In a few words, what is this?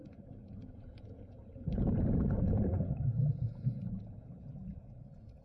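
water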